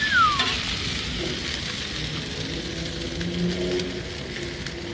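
Sliced peppers, onions and steak strips sizzling steadily on a gas grill's hot flat-top griddle, with a metal spatula scraping as it scoops them up. A brief falling squeak sounds about half a second in.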